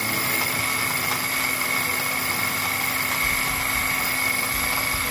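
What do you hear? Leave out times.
Black+Decker electric mini chopper running, its motor and blades chopping ginger and garlic with a steady whine.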